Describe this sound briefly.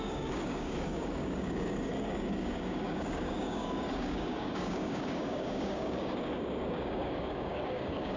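Moscow Metro train heard from inside the carriage.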